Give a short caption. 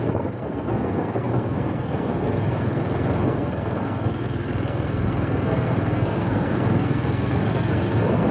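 A motorcycle being ridden at steady speed: the engine drones low and even under heavy wind noise on the microphone.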